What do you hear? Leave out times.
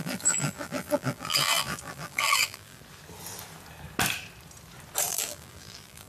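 Firewood being handled and put onto a campfire: scattered knocks, scrapes and clinks.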